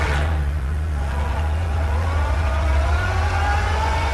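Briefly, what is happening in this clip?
Metex BF30 Vario mill-drill's brushless spindle motor and geared head running in threading mode.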